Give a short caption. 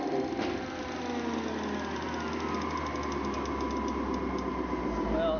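Twin-turbocharged Ford Shelby GT350 V8 making a full-throttle pull on a chassis dyno at about nine pounds of boost.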